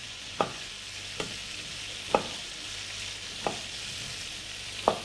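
Butter sizzling steadily in a frying pan as it heats to foaming. A chef's knife knocks on a wooden chopping board several times, about once a second, as it cuts through a potato.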